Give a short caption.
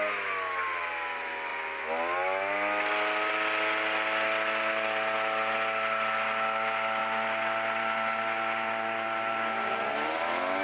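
Two-man tea harvester's small petrol engine running.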